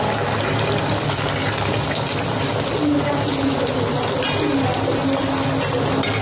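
Hot oil sizzling steadily around sama-flour pooris deep-frying in a pan, with a couple of sharp clicks about six seconds in.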